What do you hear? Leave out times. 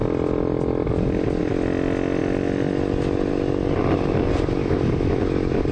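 Bored- and stroked-up Yamaha Vixion's single-cylinder four-stroke engine and exhaust running under way, mostly at steady revs.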